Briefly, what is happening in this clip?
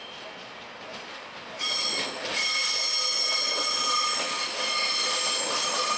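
A Class 170 Turbostar diesel unit running through with a steady rush of wheel and engine noise.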